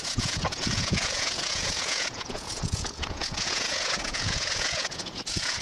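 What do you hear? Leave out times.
Crackling and rustling of a wet mesh mower grass bag being sprayed and rubbed by hand, with scattered small clicks over a steady hiss.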